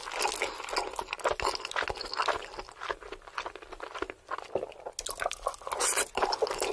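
Close-miked chewing of meat-sauce lasagna: wet, crunchy mouth sounds with many sharp clicks, and a wooden spoon scooping from the plate. A new bite is taken near the end.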